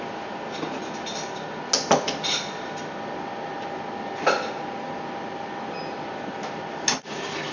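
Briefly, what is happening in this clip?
A kitchen knife knocking and scraping on a plastic cutting board, with light taps of food and utensils on a plate, as squid is sliced for sashimi. Scattered sharp knocks over a steady hum.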